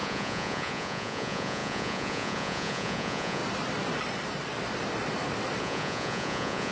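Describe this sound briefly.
Automatic cartoning machine on a packaging line running: a steady, dense mechanical clatter and hum from its chain conveyors and carton-loading stations.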